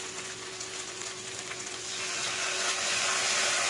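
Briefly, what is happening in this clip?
Chopped vegetables frying in a non-stick pan.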